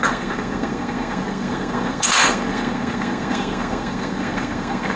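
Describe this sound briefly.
Hand tools clinking against the metal pipe fittings behind a toilet.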